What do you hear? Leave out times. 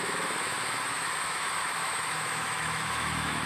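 Steady whirring of a small power drill spinning a valve against its seat in a motorcycle cylinder head, lapping the valve in.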